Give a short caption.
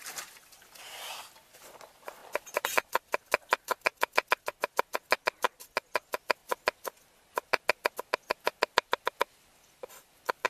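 A steel cleaver chopping peeled garlic cloves on a wooden chopping board.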